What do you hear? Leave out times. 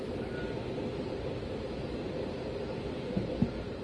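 Steady rumble of a moving Indian Railways express train, heard from inside a sleeper coach.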